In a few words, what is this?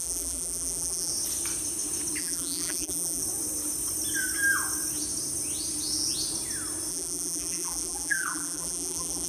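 bird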